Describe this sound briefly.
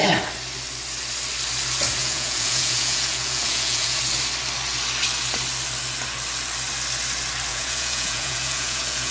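Chopped tomatoes sizzling in hot oil in a pan, stirred with a wooden spatula.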